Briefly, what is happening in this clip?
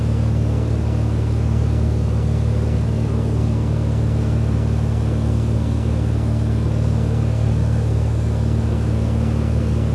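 Cessna 210's six-cylinder piston engine and propeller droning steadily in cruise descent, heard from inside the cockpit.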